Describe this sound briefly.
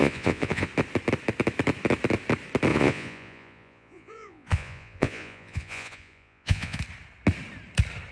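Fireworks cakes firing.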